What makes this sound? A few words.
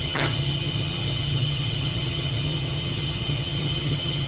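machine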